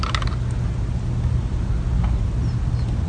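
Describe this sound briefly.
A few faint, short clicks from handling a plastic handheld TDS meter, over a low steady background hum.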